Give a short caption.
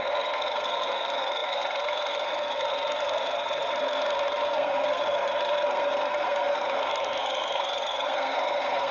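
Milling machine end mill cutting into a rough hot-rolled steel block: a steady machining noise with high ringing tones.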